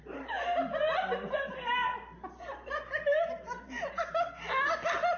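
Two women laughing hard, the laughter breaking out about half a second in and continuing loudly.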